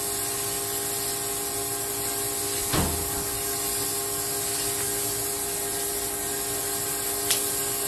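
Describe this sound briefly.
Plasma cutter cutting through the steel shell of a smoker's cooking chamber: a steady hiss of air and arc over a hum of several steady tones.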